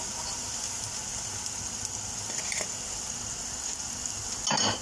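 Hot oil sizzling steadily in a frying pan around pieces of frying dough. Near the end, one short clatter stands out.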